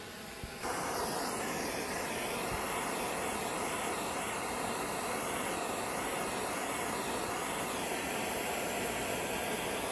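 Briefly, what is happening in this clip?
Handheld propane torch burning with a steady hiss, heating the shrink sleeve over a submersible well pump's cable splice.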